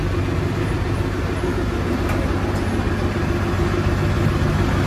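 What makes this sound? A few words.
spray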